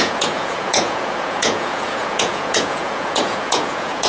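Stylus tip tapping and clicking against the glass of an interactive display as handwriting is written: about eight faint, sharp, irregularly spaced clicks.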